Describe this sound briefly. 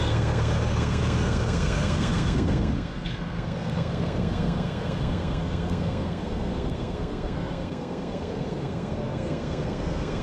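Street traffic: a motor vehicle's engine running close by.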